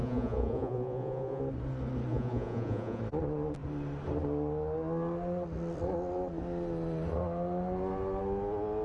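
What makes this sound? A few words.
motorcycle engine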